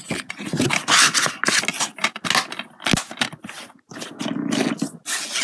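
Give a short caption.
Plastic DVD and Blu-ray cases being handled and shuffled on a blanket: irregular scraping and rustling with many sharp clicks.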